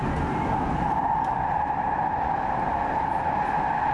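Passenger train running at speed, heard from inside the carriage: a low rumble with a steady whine held throughout.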